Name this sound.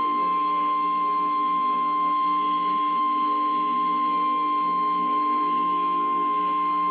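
emergency alert tone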